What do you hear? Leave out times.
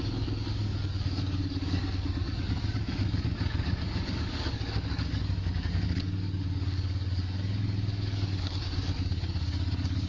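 ATV (quad bike) engines running steadily as the machines ride along a dirt trail, with no big revs.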